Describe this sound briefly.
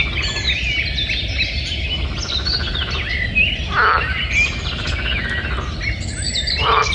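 Frogs croaking in a pond.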